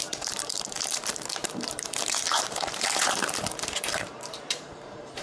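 Hockey card pack wrapper being torn open, a quick run of crinkling and tearing crackles for about four seconds, loudest in the middle, then dying away.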